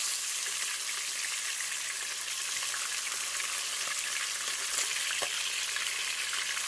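Crappie frying in hot olive oil in a pan: a steady sizzle with scattered small pops, one sharper pop about two-thirds of the way through.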